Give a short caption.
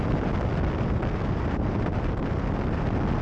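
Wind rushing and buffeting over the microphone of a bonnet-mounted camera on a moving car.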